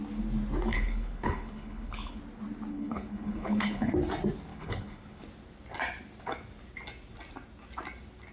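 Close-up chewing of a bite of flaky butter croissant: scattered soft mouth clicks and crackles, with a sharper click about three and a half seconds in.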